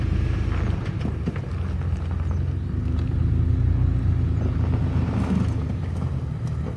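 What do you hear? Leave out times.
Jeep Wrangler engine running steadily at low revs as it crawls over loose rock, with scattered clicks and knocks of rock under the tyres.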